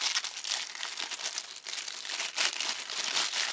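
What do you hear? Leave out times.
Clear plastic bag crinkling and rustling in three bouts as a camera lens is unwrapped from it by hand; the last bout is the longest and loudest.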